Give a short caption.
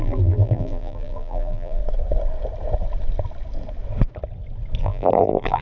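Underwater gurgling and bubbling over a low rumble and a steady hum, with several loud bursts of bubbles.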